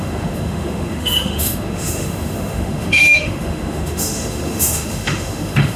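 Cabin of a Scania K230UB bus with its five-cylinder diesel running as a steady low rumble. Short high hisses come and go over it, the loudest about two and a half seconds in with a brief beep-like tone in it, and there is a single knock near the end.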